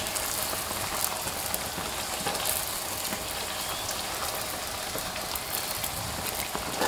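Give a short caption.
Youtiao dough sticks deep-frying in hot oil over medium-high heat.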